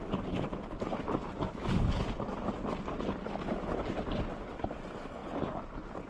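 Mountain bike running fast down a rough, stony trail: wind buffeting the microphone over a continuous clatter of tyres and bike on the stones.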